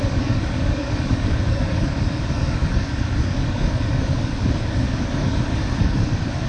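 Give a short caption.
Steady rush of air over an LS7-WL glider's canopy in flight, heard from inside the cockpit. The noise is deep and even throughout.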